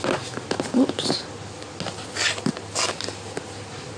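Scattered light clicks and taps of a hand tool and fingers working a small polymer clay figure on a tabletop, a dozen or so short sharp handling noises at uneven intervals.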